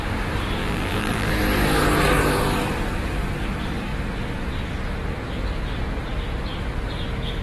Roadside, Traffic sounds coming and going, Birds, (Sound and Taiwan -Taiwan SoundMap project/SoundMap20121129-11), Binaural recordings, Sony PCM D50 + Soundman OKM II